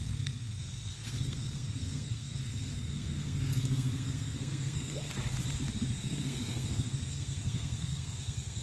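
A steady low rumble, with two faint steady high-pitched tones above it.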